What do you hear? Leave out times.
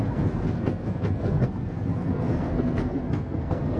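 Open passenger car of a narrow-gauge park steam railway running along the track: a steady rumble of wheels on rails, with repeated clicking over the rail joints.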